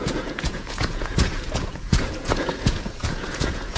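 Running footsteps on a packed dirt path, an even stride of a little under three footfalls a second.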